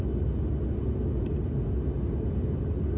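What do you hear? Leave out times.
Cabin noise inside an Airbus A320neo airliner: a steady low rumble of engines and rushing air, heavy in the bass and unchanging throughout.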